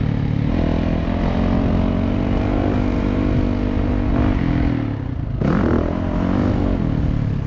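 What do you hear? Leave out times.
Dirt bike engine being ridden hard on a motocross track, revs rising and falling again and again as the throttle is worked, with one short drop in level late on.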